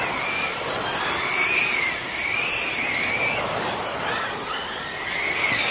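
Electric radio-controlled short-course trucks racing on dirt: the whine of their motors and gears rising and falling in pitch with the throttle as they lap.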